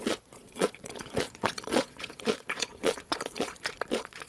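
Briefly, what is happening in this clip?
Close-miked biting and chewing of crispy-coated fried chicken (BBQ Golden Olive).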